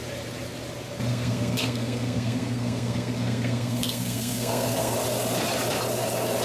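A steady low drone from the wok stove, which jumps louder just over a second in. From about four seconds in, chopped vegetables sizzle in the hot wok, with the metal spatula clicking and scraping against the pan.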